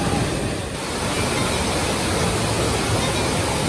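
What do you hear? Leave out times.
Steady rush of water from river rapids and waterfall cascades.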